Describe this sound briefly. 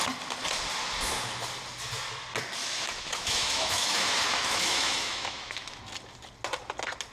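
Rustle and handling noise as a player moves with an airsoft shotgun, with brighter surges of noise.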